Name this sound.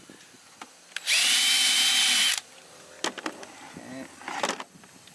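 cordless drill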